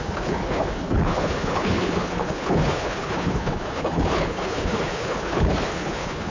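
Strong wind buffeting the microphone while waves and spray break over the deck of a Mini 6.50 racing sailboat in heavy weather, with several heavier splashes standing out.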